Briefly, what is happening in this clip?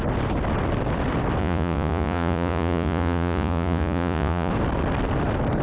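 Steady wind rush buffeting an action camera's microphone, mixed with the running of a scooter riding along the road.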